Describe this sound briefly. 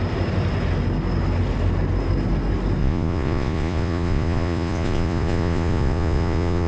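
GO Transit diesel locomotive hauling bilevel passenger coaches past.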